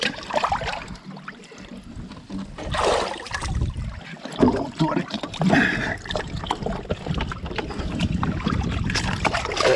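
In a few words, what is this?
water splashing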